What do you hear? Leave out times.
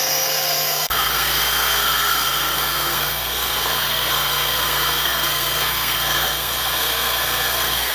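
Electric belt grinder running with an abrasive belt grinding a small steel piece: a steady motor hum under the hiss of the belt on the metal.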